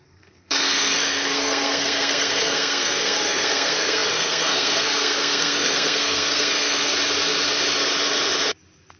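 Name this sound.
food processor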